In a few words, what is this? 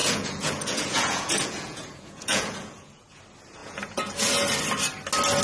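wire cage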